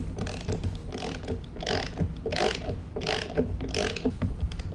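Ratcheting torque wrench clicking in repeated short strokes as it tightens the nut on a battery's positive terminal.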